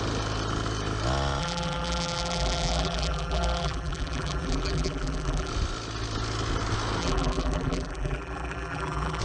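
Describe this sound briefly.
50cc two-stroke pocket bike engine on a motorized bicycle running under way, its engine note shifting up and down with the throttle.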